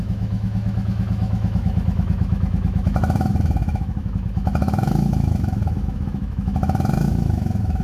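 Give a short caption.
2022 Royal Enfield Classic 350's 349 cc single-cylinder engine, fitted with an HK Indori aftermarket silencer on the stock bend pipe, starting on the electric starter and idling steadily.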